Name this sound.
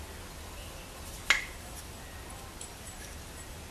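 handled parts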